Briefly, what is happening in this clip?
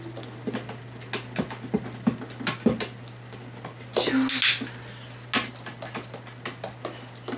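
Small taps and clicks of a Shetland sheepdog's paws on a small box and treats passed from hand during a shaping session, over a low steady hum.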